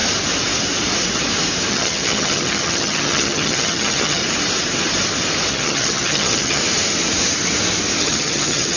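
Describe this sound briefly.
Shrink-sleeve labeling line running.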